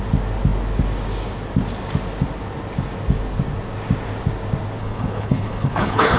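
Meeting-room tone: a steady low hum with faint, regular low ticks about three a second. The sound cuts out briefly at the very start, and there is a short rustling noise near the end.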